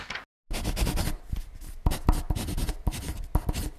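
A drawing tool scratching in strokes across paper, with a few sharp taps. It cuts off abruptly near the end.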